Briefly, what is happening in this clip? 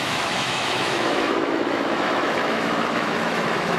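Mi-8 helicopters' twin turboshaft engines and main rotors running loud and steady, one helicopter close by on the ground and others flying low overhead. The sound changes abruptly a few times along the way.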